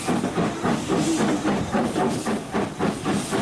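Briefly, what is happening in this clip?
Steam locomotive pulling a train away from a halt, its exhaust beating in an even rhythm with steam hissing, over the rumble of carriage wheels on the rails.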